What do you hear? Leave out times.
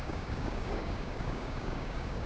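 Steady rush of wind noise on the rider's microphone, with motorcycle and road noise underneath, while riding at highway speed.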